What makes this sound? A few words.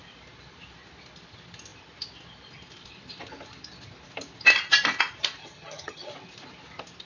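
ladle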